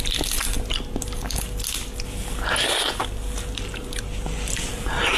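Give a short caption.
Shell of a large cooked shrimp cracking and crinkling as it is torn apart by hand close to a lapel microphone, with small clicks throughout and three louder crackling bursts.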